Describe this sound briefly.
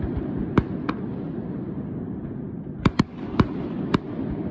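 Fireworks display heard from a distance: a continuous low rumble of bursting shells with many sharp bangs and cracks scattered throughout.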